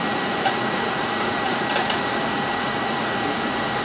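Small scattered clicks and ticks of a metal pick and soldering iron tip working under the pins of a flat-pack chip on a circuit board, prying it up, with a few clicks close together near the end. Under them runs a steady faint hiss with a thin high whine.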